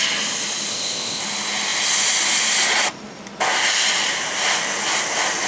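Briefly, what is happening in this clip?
An airbrush spraying dark green paint, hissing in stretches with several short breaks as the trigger is let go and pressed again.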